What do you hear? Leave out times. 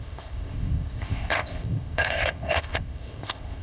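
Metallic clicks and clinks of a DP light machine gun's 47-round pan magazine being hand-loaded: the tab is pulled to turn the inner drum and 7.62x54R cartridges are dropped in one at a time. The clicks come irregularly, often several in quick succession.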